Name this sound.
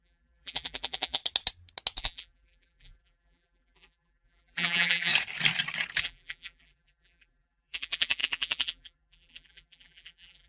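plastic toys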